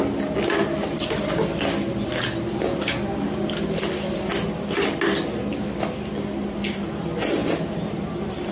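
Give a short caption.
Close-miked eating sounds: wet mouth clicks and smacks from chewing, with the soft squish of rice and curry gravy mixed by hand on a steel plate.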